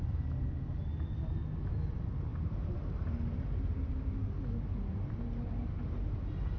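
Outdoor street ambience: a steady low rumble of passing traffic, with faint voices in the background.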